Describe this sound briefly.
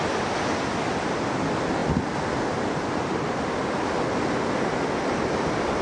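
Pacific Ocean surf breaking and washing up a sandy beach: a steady, unbroken roar.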